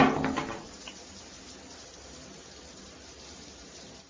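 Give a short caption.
Showers running in a tiled shower room, a steady hiss of water.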